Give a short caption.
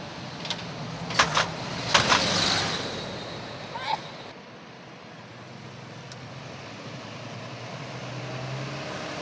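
Scania K230UB city bus.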